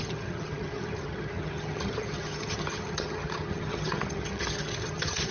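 Sticker sheets and planner paper handled by hand: faint rustling and light taps, with a few sharper ticks near the end, over a steady faint hum.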